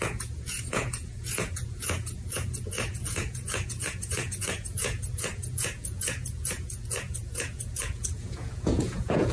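Grooming scissors snipping a dog's hard coat steadily, about three faint snips a second.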